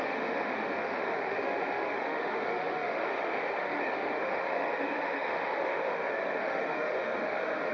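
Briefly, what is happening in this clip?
An InterCity electric train at a station platform, making a steady, unbroken noise with no horn and no clear wheel-beat.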